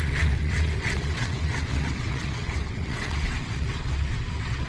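Wind buffeting the microphone in a steady low rumble, over a faint repeated whirr of a baitcasting reel being cranked as a lure is retrieved.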